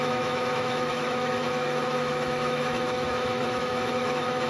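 Vertical milling machine spindle running steadily, a motor hum with a few steady tones, while a 1/8-inch drill bores a blind hole in a small magnesium engine cylinder.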